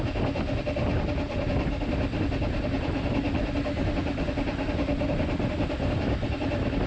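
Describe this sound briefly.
Steady noise heard in the cab of the Talyllyn Railway's narrow-gauge steam locomotive No.3 'Sir Haydn', an even, unbroken sound with two constant low tones and no pauses.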